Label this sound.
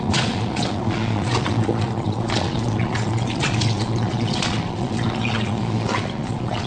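water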